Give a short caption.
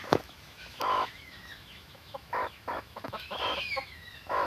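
Chickens clucking in a string of short calls, with the thin, falling peeps of small chicks.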